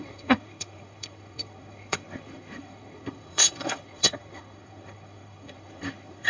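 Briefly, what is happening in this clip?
Scattered light clicks and knocks of a steel rule, combination square and wooden handle blank being handled and set down on a bandsaw table.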